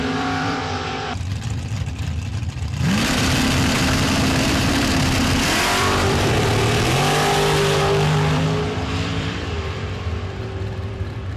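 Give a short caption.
Drag-racing cars' engines revving and accelerating hard, the pitch climbing and dropping through the gears, with the sound changing abruptly several times from one car to the next.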